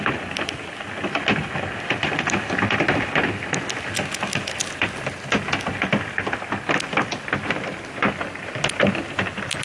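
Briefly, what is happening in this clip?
Light rain pattering: a dense run of irregular small taps.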